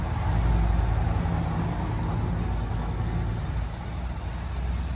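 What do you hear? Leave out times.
Machinery running steadily.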